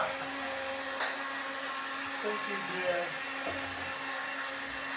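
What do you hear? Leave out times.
Electric blender motor running steadily at one pitch, a continuous whirring hum.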